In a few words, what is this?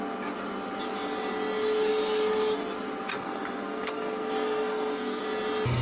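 table saw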